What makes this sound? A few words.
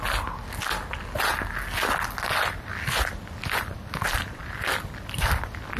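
footsteps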